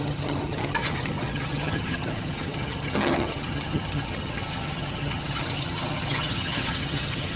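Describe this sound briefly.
Eggs frying in a pan on a camp stove, a steady sizzle with a few short scrapes and taps of a metal spatula.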